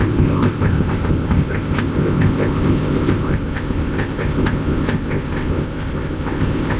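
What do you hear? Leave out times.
Disneyland Railroad steam locomotive running with a steady hiss and rumble.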